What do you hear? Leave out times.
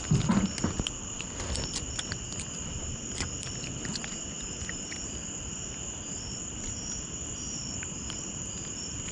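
Summer night insect chorus: crickets and other insects trilling steadily in high, continuous bands.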